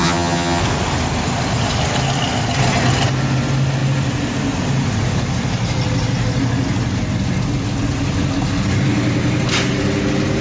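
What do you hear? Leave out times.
Engines of classic American cars and a pickup driving past one after another, each running and revving lightly as it pulls away.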